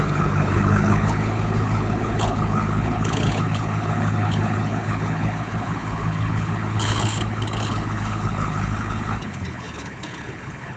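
JCB 3DX backhoe loader's diesel engine running steadily as the machine drives with its front bucket, with a few short metallic clatters. The engine note drops away about nine seconds in.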